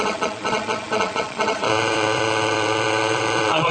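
Harmonium playing a quick run of short repeated notes, about five a second, then holding one steady reedy chord for about two seconds, which cuts off just before the end.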